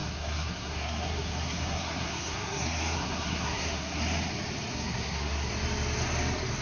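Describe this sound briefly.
Diesel engine of a Tata tipper truck running as the truck moves slowly through mud.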